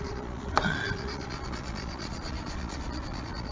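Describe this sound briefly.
Wax crayon rubbed back and forth on paper, faint scratchy scribbling as the background is coloured in, with a couple of light clicks.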